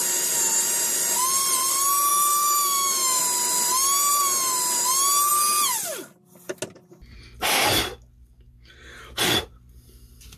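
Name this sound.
rotary tool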